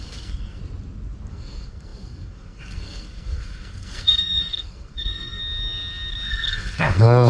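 Metal detector target tone: a brief high steady beep, then a longer steady tone of about a second and a half, signalling metal right at the dig hole. A loud excited laugh and voice break in near the end.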